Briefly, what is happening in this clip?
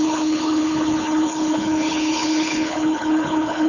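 Veneer peeling line machinery running: a steady motor hum over constant mechanical noise from the belt conveyor carrying the peeled veneer.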